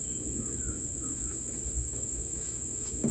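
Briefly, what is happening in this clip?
A steady, high-pitched insect trill, as from crickets.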